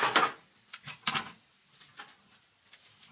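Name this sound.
wheelbarrow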